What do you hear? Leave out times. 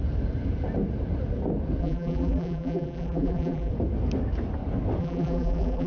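Inside a moving Trans-Siberian Railway passenger carriage: the steady low rumble of the train running on the track.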